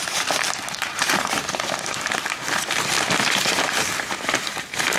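Plastic poly shipping mailer crinkling and crackling in the hands as it is torn open: a dense run of irregular crackles.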